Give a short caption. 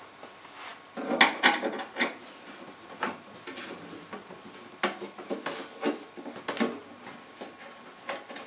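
Phillips screwdriver undoing the screws of a steel CD-player case: irregular clicks, scrapes and light metal clinks as the screws are turned out and handled.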